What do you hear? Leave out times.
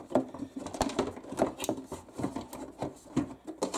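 A battery pack and its wires being pushed into place by hand inside a plastic RC boat hull.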